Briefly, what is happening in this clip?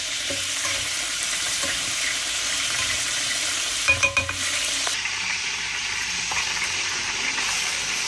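Food sizzling as it fries in a pan, with a spatula stirring and scraping now and then.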